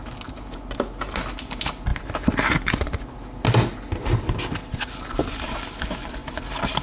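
Trading cards and their plastic holders handled on a table: scattered sharp clicks and taps, the loudest about three and a half seconds in, with a few soft sliding rustles of cards.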